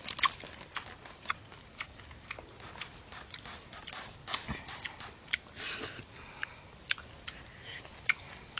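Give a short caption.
Small snail shells clicking and crunching as they are handled and worked open by hand, in many quick sharp clicks. A few short bursts of rustling leaves come and go.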